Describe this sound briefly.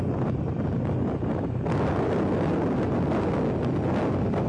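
Motorcycle engine running steadily at cruising speed, heard from the moving bike, with wind rushing over the microphone.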